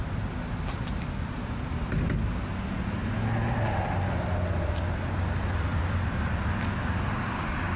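Street traffic: car engines running, with a steady low hum through most of it and a single thump about two seconds in.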